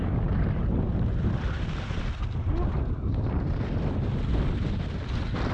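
Strong wind buffeting the microphone: a loud, steady rumbling noise.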